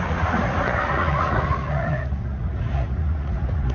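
Dodge Dakota pickup running hard with tyres scrubbing on the pavement after a burnout, a rough hiss over the engine's low rumble. The hiss stops about halfway through, leaving the engine rumble.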